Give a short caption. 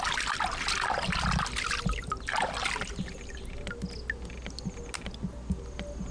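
Water splashing and trickling in repeated bursts as live mud crabs are swished by hand in a muddy pool, rinsing the mud off them.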